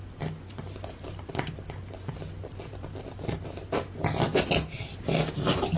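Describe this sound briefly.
A cat licking and eating churu paste off a paper plate.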